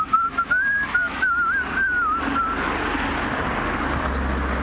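A person whistling a short, wavering tune for about three seconds, with a few clicks in the first second. A low rumble comes in near the end.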